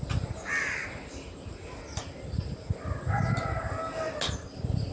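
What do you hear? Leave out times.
Birds calling faintly in the background.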